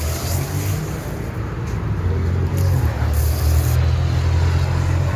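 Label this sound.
traffic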